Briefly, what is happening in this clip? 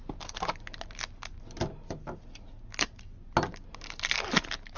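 Foil wrapper of a Pokémon Fusion Strike booster pack crinkling and being torn open by hand.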